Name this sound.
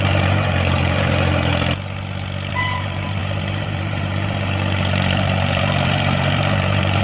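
tractor engine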